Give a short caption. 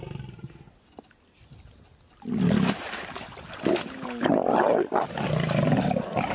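Lions vocalising.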